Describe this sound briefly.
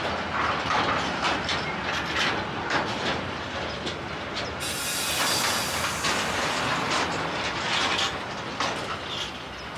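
Freight train of covered bulk hopper wagons rolling past, its wheels clicking unevenly over the rail joints.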